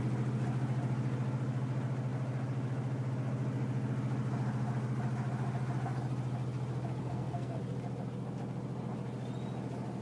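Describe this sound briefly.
The 1964 American LaFrance fire truck's 600 cubic inch Continental six-cylinder gasoline engine idling at an even pitch.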